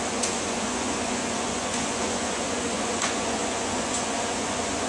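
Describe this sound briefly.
Blower-door fan running steadily, depressurizing the house for an air-leakage test.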